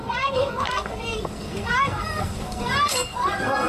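Children's voices, several at a time, chattering and calling out while they play.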